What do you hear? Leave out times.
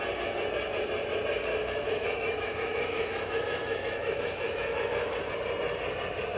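O-scale model train running steadily on three-rail tubular track: a continuous rolling rumble of the wheels and motor, joined by the locomotive's onboard engine sound.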